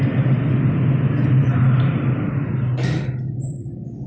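Schindler passenger lift car travelling in its shaft: a steady low hum under a rushing noise. The rushing dies away after a sharp click about three seconds in, leaving the low hum.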